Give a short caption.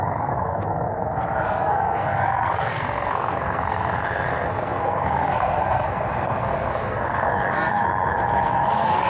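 Kite hummers (sendaren) on kites flying overhead, giving a steady humming drone that wavers slightly in pitch.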